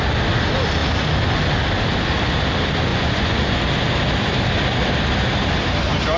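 Steady city traffic noise: a continuous low rumble of car engines running close by in a stopped line of traffic.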